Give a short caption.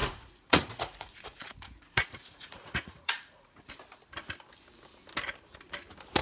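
Irregular clicks, knocks and rustling of handling, as plastic Nerf blasters are picked up and moved about.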